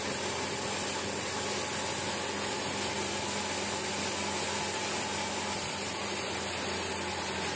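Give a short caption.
Large horizontal band sawmill running steadily and loudly, its blade sawing lengthwise through a teak log.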